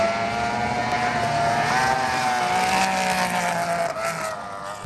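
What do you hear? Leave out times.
Drag-racing boat engines run at full throttle, their pitch climbing as the boats accelerate down the course, over several back-to-back takes.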